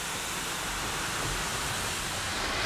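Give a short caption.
Steam locomotive letting off steam with a loud, steady rushing hiss.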